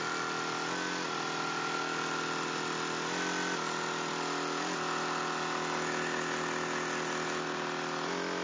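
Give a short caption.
Multi-head computerized embroidery machine stitching.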